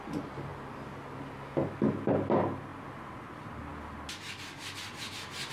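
Gloved hand brushing wood shavings off a small pine board, with three knocks of the wooden board about one and a half to two and a half seconds in. From about halfway through, rapid back-and-forth hand sanding of the wood with a sanding disc, about five strokes a second.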